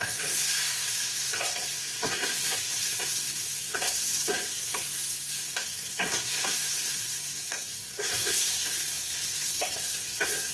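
Pieces of browned onion, tomato and garlic being picked out of a hot non-stick frying pan and dropped into a glass food-processor bowl: a dozen or so sharp, irregular taps and clicks over a steady sizzle from the pan, which has only just been switched off.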